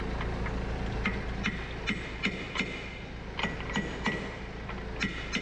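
Hammer striking steel on a hydraulic cylinder's rod assembly while it is being fitted back together: about ten sharp, ringing blows in three quick bursts, over a steady low hum.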